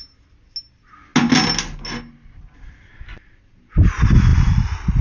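Heavy stainless-steel machine parts knocking and sliding against each other as the rheometer is taken apart: a few light clicks, then a heavy metal clunk and rumbling clatter about three and a half seconds in that stops abruptly.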